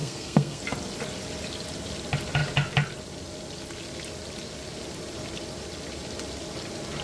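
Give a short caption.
Sliced onions sizzling steadily as they fry in oil in a large pot.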